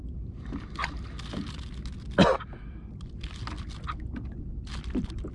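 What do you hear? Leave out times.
Water lapping and slapping against a plastic kayak hull over a steady low wind rumble.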